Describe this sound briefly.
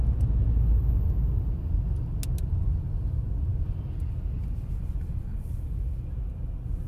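Steady low rumble of road and engine noise inside a moving car.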